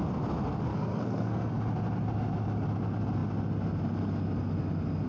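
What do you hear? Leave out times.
Royal Enfield Super Meteor 650's parallel-twin engine running steadily while riding, under heavy wind and road noise on the rider's microphone.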